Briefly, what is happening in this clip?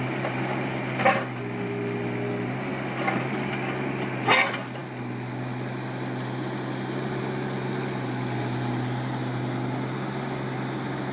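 Mini excavator engine running steadily, its note shifting as the arm works, with about six sharp knocks as the bucket strikes and breaks a concrete block wall, all within the first two thirds.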